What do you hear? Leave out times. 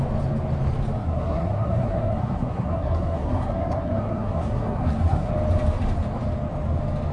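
Solaris Urbino II 18 articulated bus's diesel engine idling steadily, heard from inside the passenger cabin.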